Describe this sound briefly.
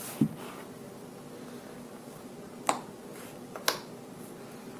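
Glossy slime being squished and pressed by hand, giving scattered small wet pops and clicks.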